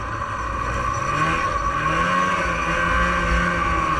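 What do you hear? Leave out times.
1989 Arctic Cat Jag 440's fan-cooled two-stroke twin running under way, its pitch rising and falling again and again as the throttle is worked, with a long steady pull late on that drops off sharply. A steady high whine runs over the engine throughout.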